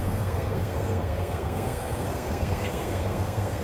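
Subway train running, heard from inside the passenger car: a steady low rumble with rail and wheel noise.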